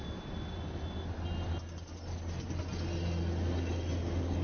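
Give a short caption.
Road traffic heard from a moving bicycle: a steady low drone of heavy vehicle engines with road noise.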